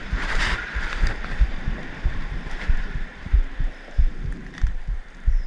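Irregular soft low thumps of handling noise on a body-worn GoPro action camera, with a faint steady hiss behind them.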